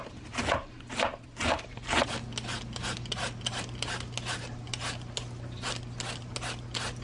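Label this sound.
kitchen knife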